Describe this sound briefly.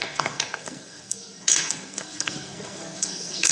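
Sharp metallic clicks and taps from metal type and hand tools at a letterpress forme.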